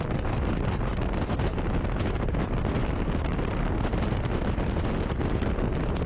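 Loud, steady wind buffeting the microphone of a camera on a moving motorcycle, with the motorcycle's engine running underneath.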